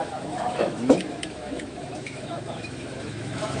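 Diners' chatter in a busy eating stall, with a sharp clink about a second in, like a metal spoon against a plate, and a few lighter clicks. A low steady hum comes in from about halfway.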